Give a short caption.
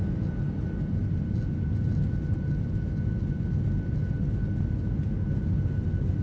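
Cabin noise of a Boeing 737-800 on its takeoff roll and climb-out, heard from a window seat over the wing: its CFM56 jet engines at takeoff thrust make a heavy low rumble with a thin steady high whine.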